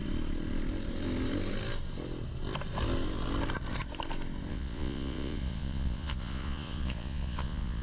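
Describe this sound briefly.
A 2019 Kawasaki KX250's four-stroke single-cylinder engine being ridden hard on a dirt motocross track, its revs rising and falling with throttle and gear changes.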